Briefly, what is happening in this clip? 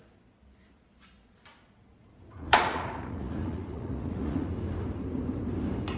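Pool balls clacking: sharp cue-tip strikes and ball-on-ball hits as object balls are shot into the pockets.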